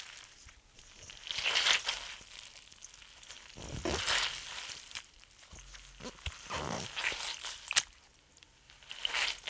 Sound effects > Objects / House appliances
Wet Rag in Bowl
Took a fully wet rag and slopped it around a bowl. Great sloppy sound for layering Recorded using an external Rode video shotgun mic on a Zoom H1essential recorder
rag, slimy, sloppy, slosh, squeezing, towel, wet, wringing